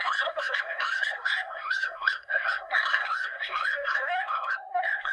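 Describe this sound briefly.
A group of coyotes howling and yipping: a lower drawn-out howl under a steady, overlapping chatter of quick sliding high yips.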